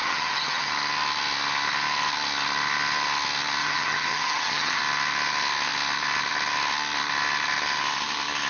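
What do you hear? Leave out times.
DeWalt XR quarter-inch hex impact driver hammering loudly and without letup as it drives a large lag bolt into a log through a 24 mm impact socket on an adapter, straining under the heavy load.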